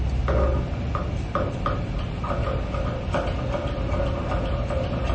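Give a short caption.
Grooming shears snipping fur around a puppy's paw: a run of small metallic clicks. An on-and-off tone and a low hum sit underneath.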